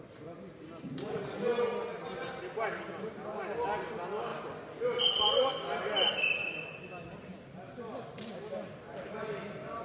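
Indistinct voices of coaches and spectators calling out in a large echoing sports hall, with a few sharp thuds from the wrestling on the mat.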